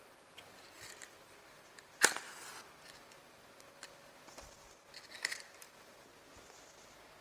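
A wooden match struck once, a sharp scrape followed by a brief fizz as it flares, about two seconds in. A few light clicks and taps about three seconds later.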